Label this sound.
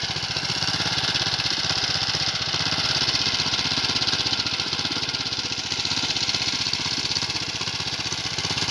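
power tiller engine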